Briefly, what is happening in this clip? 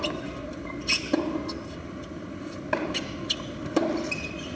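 Tennis ball struck back and forth with rackets during a rally.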